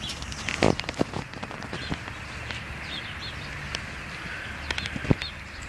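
Small birds chirping in short, scattered calls over a steady low background rumble, with a few sharp clicks, the loudest about half a second in and another near the end.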